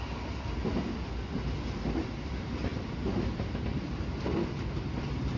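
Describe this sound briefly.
E231 series electric commuter train running along the track, heard from inside the driver's cab.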